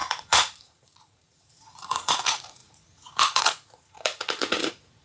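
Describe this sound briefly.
A large chunk of Akbulak chalk being bitten and chewed.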